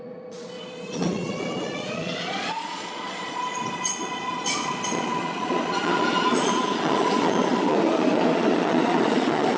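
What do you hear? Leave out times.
R142-series New York subway train pulling out of the station.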